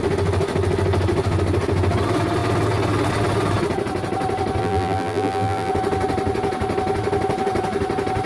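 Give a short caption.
CNY E900 computerized embroidery machine stitching a design, its needle running a fast, continuous chatter of stitches, played at double speed.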